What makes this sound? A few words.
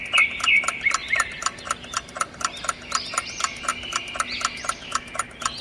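clock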